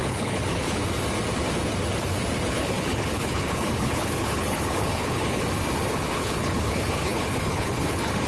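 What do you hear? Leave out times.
Helicopter engine and rotor noise heard inside the cabin in flight.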